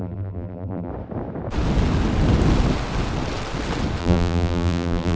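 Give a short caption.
Blizzard wind blowing hard and gusting, buffeting the microphone with a low rumble.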